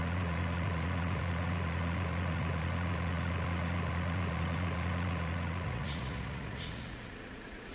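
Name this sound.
truck engine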